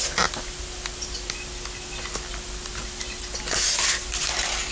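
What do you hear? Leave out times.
Paper rustling and handling noise from a picture book being moved about and its pages turned, in a few short rustles.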